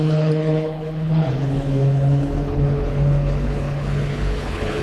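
Red double-decker bus pulling away from the stop, its engine and drive giving a steady pitched hum. The hum drops in pitch in two steps, once just after the start and again about one and a half seconds in, then holds level over a low rumble.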